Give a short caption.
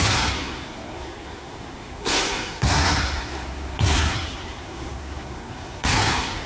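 Basketball bouncing on a wooden gym floor: seven sharp, uneven bounces, mostly in pairs, each echoing through the large empty hall.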